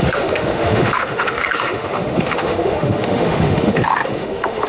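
Plastic toy cars being handled and set down on wet gravel: several short clicks and scrapes, the loudest a little after four seconds in, over a steady rush of flowing water.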